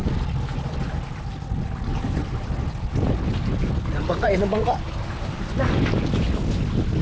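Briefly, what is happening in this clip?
Wind blowing over the microphone.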